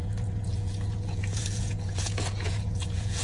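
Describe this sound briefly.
A man biting into a soft steamed pork belly bao bun and chewing it, the mouth sounds faint, over a steady low hum.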